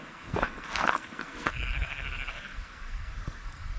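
A sheep bleating faintly: one wavering bleat about two seconds in, lasting about a second.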